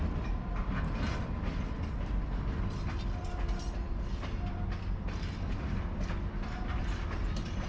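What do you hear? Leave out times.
Train running on rails: a steady low rumble with scattered clicks of wheels over the rail joints.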